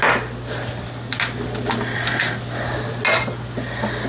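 Sharp clicks and knocks of kitchen containers being handled and set down on a marble countertop, five in all, the loudest just after the start and about three seconds in. Among them is a plastic bottle cap being put down on the counter.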